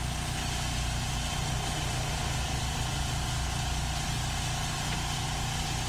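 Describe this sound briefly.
Engine of a portable band sawmill running steadily at idle while the blade is not cutting.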